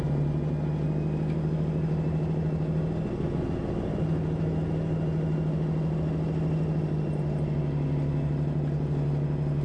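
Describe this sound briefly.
Semi truck's diesel engine running steadily at low speed, with a faint whine that rises and falls in pitch.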